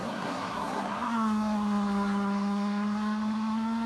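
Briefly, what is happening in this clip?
2009 Corvette C6's LS3 V8 through a Borla ATAK exhaust in a burnout. First a quick rev blip.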